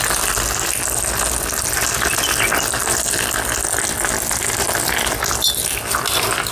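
A steady rushing hiss with fine crackles, and a metal ladle striking the aluminium biryani pot sharply twice near the end as it goes into the rice.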